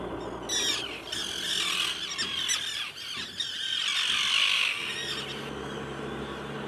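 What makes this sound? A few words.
gull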